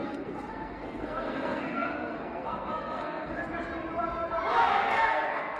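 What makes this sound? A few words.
crowd chatter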